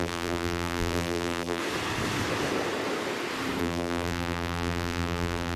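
Steady rushing noise of strong wind and rain on a wet street, with traffic passing on the wet road.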